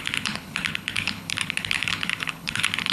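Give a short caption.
Steady fast typing on a Percent Studio Luna80 mechanical keyboard: a dense stream of keystroke clicks, broken by a couple of brief pauses.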